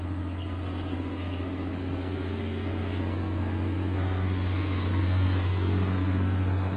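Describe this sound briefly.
A few birds chirping over quiet outdoor ambience.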